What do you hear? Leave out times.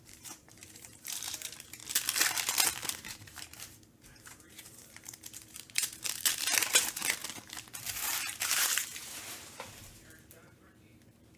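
Foil trading-card pack wrappers being torn open and crinkled by hand, in four spells of rustling with short quiet gaps between them.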